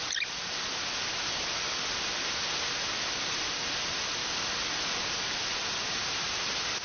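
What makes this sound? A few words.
hiss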